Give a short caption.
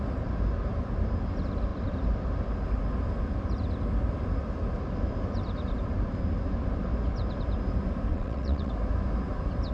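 Steady low rumble of water and machinery from the dam.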